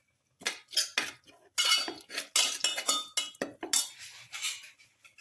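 Perforated stainless-steel spatula scraping and clinking against a steel pot while stirring a chunky masala. A quick run of strokes starts about a second in and trails off into softer scraping near the end.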